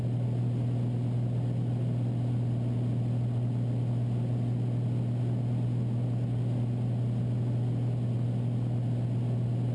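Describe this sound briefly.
Cessna 206's six-cylinder piston engine and propeller droning steadily in cruise flight, heard from inside the cockpit. A loud, unchanging drone carried by a strong low hum.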